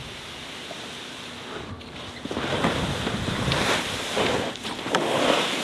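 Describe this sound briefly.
Plastic sled sliding and scraping down snow, with wind buffeting the microphone.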